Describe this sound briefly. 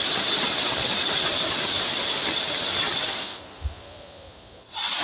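Pressurised gas hissing out of a beer keg's A-type valve as it is held open with a rod to vent the keg.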